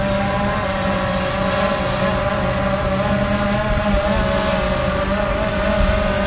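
Diesel locomotive running steadily out of sight in a railway tunnel: a low engine drone with a steady, slightly wavering whine above it.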